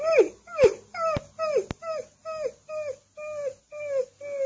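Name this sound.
puppy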